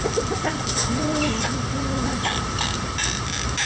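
Mille Fleur d'Uccle bantam hen clucking softly in a few low, arched notes, followed in the second half by several short dry crackles, the loudest near the end.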